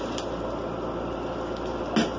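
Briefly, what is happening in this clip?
Scratchy rustling and light clicking.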